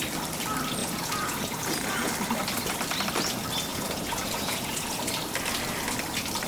Miyaji Motomachi, Fukutsu, Fukuoka, Japan - Banners in Light Breeze at Miyajidake Shrine
An array of banners mounted on long bamboo canes turn in the breeze.